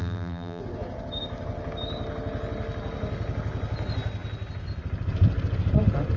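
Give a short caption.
Automatic scooter's engine running as it rides toward the microphone, growing louder.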